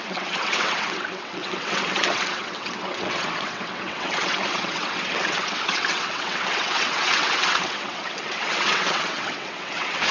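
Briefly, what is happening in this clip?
Wind gusting against the microphone in repeated swells over choppy water.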